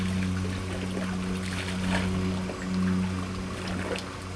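A steady low mechanical hum with a few evenly spaced pitches. Over it are faint trickling water and scattered light ticks.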